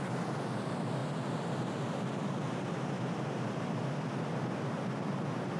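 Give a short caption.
Steady white noise: an even, deep rushing hiss that never changes.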